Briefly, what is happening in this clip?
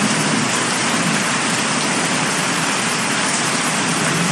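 Steady rain falling.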